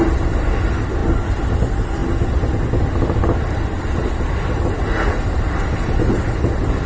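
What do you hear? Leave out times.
Electric commuter train running at speed, heard from inside at the front: a steady rumble of wheels on rail, with irregular clacks over rail joints.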